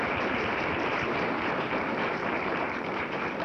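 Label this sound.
applause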